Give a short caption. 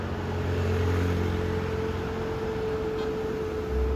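Heavy diesel truck's engine running low and steady as it climbs.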